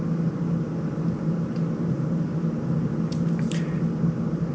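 Steady low room hum, with two faint short clicks about three and a half seconds in.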